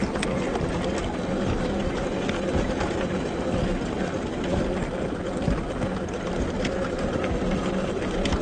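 Scale RC rock crawler (Axial SCX10 II clone) driving over loose stones: its electric motor and geared drivetrain give a steady whine, with scattered clicks and knocks from the tyres and rocks.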